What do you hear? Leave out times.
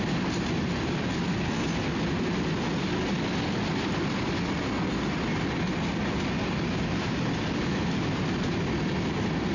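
Freight train's covered hopper cars rolling past on the rails: a steady, continuous rumble of steel wheels on track.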